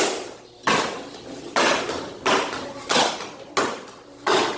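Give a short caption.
Taekwondo kicks slapping hand-held kick target paddles in a timed kicking drill.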